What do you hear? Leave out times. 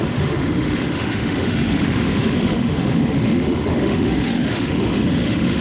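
Locomotive-hauled passenger train rolling slowly past along a station platform: a steady rumble of coach wheels, with a rapid clickety-clack of wheels over rail joints.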